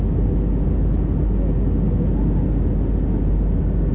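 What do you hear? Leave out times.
Steady cabin noise of an Airbus A320-214 in flight, heard from a window seat: a dense, even rumble of engines and airflow.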